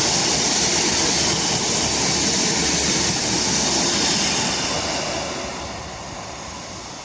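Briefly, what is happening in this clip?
Northern class 150 diesel multiple unit passing close by.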